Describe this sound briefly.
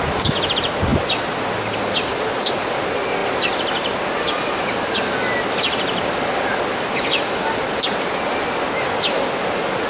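Outdoor ambience.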